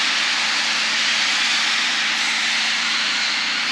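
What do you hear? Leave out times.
Radio-controlled cars racing on concrete: a loud, steady whirring hiss of motors and tyres.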